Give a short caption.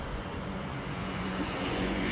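Street traffic: double-decker buses and cars driving past with their engines running.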